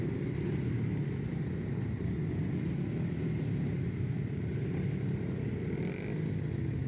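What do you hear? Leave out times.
Several speedway motorcycles' 500cc single-cylinder methanol engines running loudly together on their stands during pre-meeting warm-up, a steady, overlapping engine noise.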